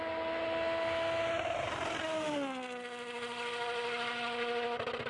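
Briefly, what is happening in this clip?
A 2018 World Rally Car's turbocharged four-cylinder engine at high revs, flat out.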